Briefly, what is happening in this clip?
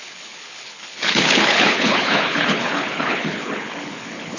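Thunderstorm: steady rain hiss.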